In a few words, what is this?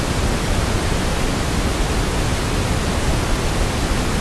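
pink noise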